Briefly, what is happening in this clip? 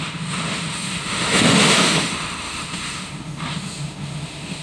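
Rustling and crumpling of a camping tarp being pulled down off a tent.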